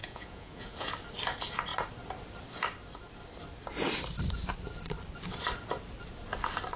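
Small wooden cubes of a Rody Brain Train treat-puzzle toy knocking and clicking against each other and its wooden frame, in an irregular run of sharp clicks with the loudest knock about three and a half seconds in.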